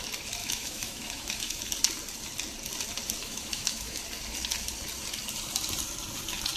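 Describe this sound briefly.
Sliced bell peppers and red onion sautéing in a little oil in a frying pan: a steady high sizzle with scattered small crackles.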